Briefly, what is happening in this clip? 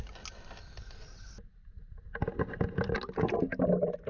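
Insects buzzing in a steady high whine.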